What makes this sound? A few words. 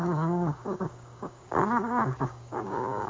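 dog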